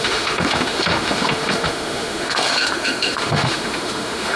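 Light metallic clicks and clinks of a Dietz #76 hurricane oil lantern being handled, its wire guard and metal parts knocking together, with a brief high-pitched metallic tone near the middle.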